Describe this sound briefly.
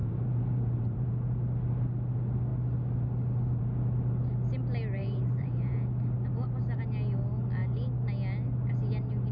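Steady low drone of road and engine noise inside a moving car's cabin, running evenly throughout.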